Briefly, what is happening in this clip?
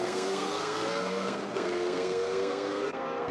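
Aston Martin DBR9 GT1 race cars' 6.0-litre naturally aspirated V12 engines running at racing speed. The engine note climbs and drops again and again through gear changes and braking into corners.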